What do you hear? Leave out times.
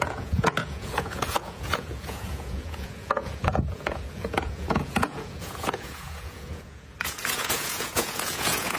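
Close-up handling sounds of restocking: plastic-wrapped tissue packs and bagged items rustling and crinkling as they are pushed and set into place, with scattered light knocks and scrapes.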